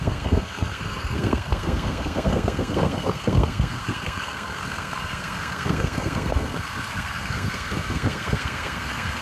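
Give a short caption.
Ford 6.0 L Power Stroke V8 turbo diesel idling steadily.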